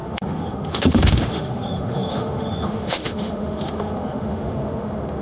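Northern pikeminnow flopping on a boat's carpeted deck: a quick burst of thuds and slaps about a second in, then one sharp smack about three seconds in.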